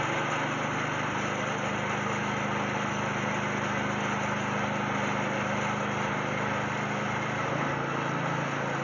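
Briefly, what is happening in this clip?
The 6.5 hp engine of a 3-in-1 feed pellet machine running steadily under load as it extrudes a mash of ground snails, rice bran and corn into pellets.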